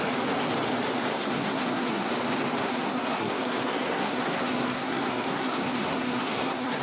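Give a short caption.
Motorboat engine running steadily with a constant hum, under a rush of water and wind noise from travelling across the water.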